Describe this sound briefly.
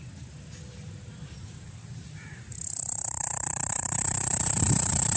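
Cicada singing.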